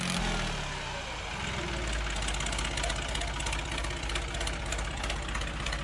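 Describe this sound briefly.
Massey Ferguson 9000 tractor's diesel engine running at high revs.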